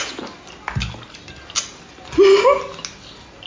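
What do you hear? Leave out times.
Wet sucking and slurping of ripe mango flesh from the peel and seed, with faint mouth clicks.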